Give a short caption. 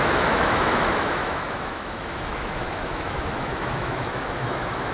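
River water pouring over a small weir, a steady rush of water.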